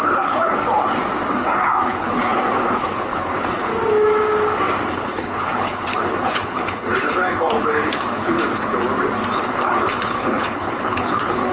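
Chewing and small mouth clicks from someone eating rice by hand, over a steady background hum with brief faint voices now and then.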